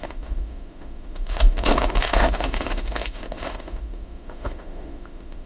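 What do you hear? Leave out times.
Foil wrappers of Panini Select football card packs being torn open and crumpled by hand, in about six separate bouts of crinkling.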